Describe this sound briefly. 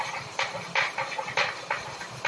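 Chalk writing on a blackboard.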